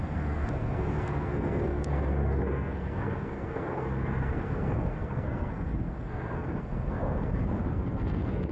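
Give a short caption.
Boeing B-17 Flying Fortress passing overhead.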